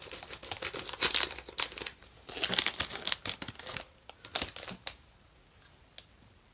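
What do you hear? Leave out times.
Plastic packaging of a Re-Ment miniature set crinkling and being torn open by hand.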